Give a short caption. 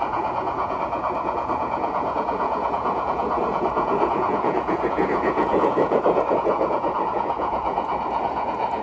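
Large-scale Bachmann narrow-gauge model steam locomotives and their cars rolling along garden railway track.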